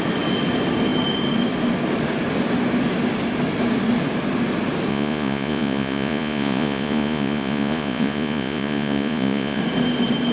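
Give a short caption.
SBB RABe 511 Stadler KISS double-deck electric train running slowly through the station, a steady rumble with a low hum.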